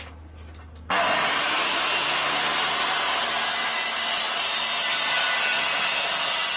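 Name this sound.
circular saw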